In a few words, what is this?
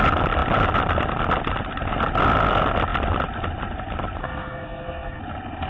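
motorcycle engine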